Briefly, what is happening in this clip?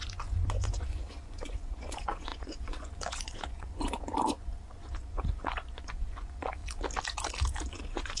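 Close-miked eating: a person biting into and chewing a pink filled pastry, with many small wet mouth clicks, over a steady low hum.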